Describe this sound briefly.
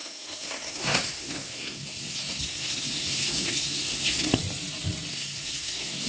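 Kitchen faucet running, its stream pouring onto a raw pork butt being rinsed by hand over a stainless steel sink. A few brief knocks come from handling it.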